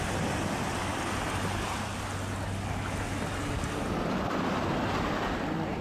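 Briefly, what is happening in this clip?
Mediterranean surf washing onto a sandy beach, with wind buffeting the microphone.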